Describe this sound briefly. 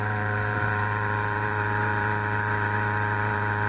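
Petrol-engined inflator fan running steadily, blowing cold air into a hot-air balloon envelope during cold inflation.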